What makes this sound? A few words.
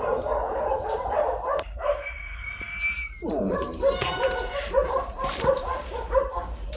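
cat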